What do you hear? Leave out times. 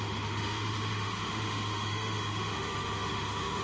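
Kubota M6040SU tractor's diesel engine running steadily under load while tilling and pushing mud in a flooded paddy field.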